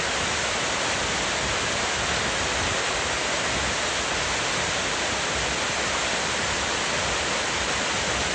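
Waihi Falls, a 25-metre waterfall, pouring into its pool with a steady, even rush of falling water.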